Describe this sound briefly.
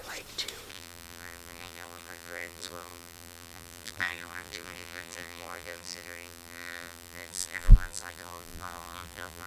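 A person whispering, rambling on continuously in soft breathy speech. Two sharp low thumps cut through.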